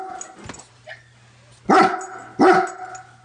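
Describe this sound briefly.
German Shepherd barking.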